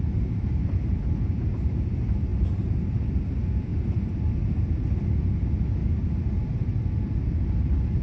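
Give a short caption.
Steady low rumble of cabin noise inside a Boeing 787-8 Dreamliner airliner on final approach to landing.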